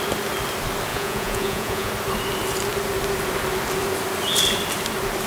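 An insect buzzing steadily close by, one even hum at a single pitch, with a few brief high chirps now and then.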